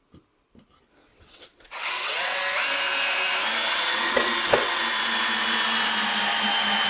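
Cordless drill driving a long wood screw into a 2x4. After a couple of seconds of light handling clicks the motor whine starts, climbs in pitch over about a second, then runs steadily with its pitch slowly sagging as the screw sinks in under load.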